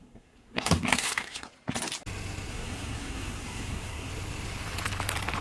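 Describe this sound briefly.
A car tyre rolling over and crushing things on pavement.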